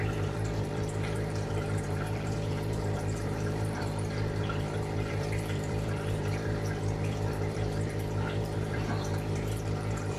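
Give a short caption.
Aquarium filter pump humming steadily, with water trickling and bubbling in the tank.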